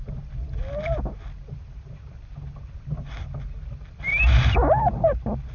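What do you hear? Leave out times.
Wind rumbling on the microphone of a sailing dinghy under way.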